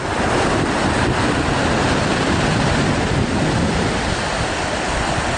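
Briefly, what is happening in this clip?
Sea waves washing, with wind buffeting the microphone.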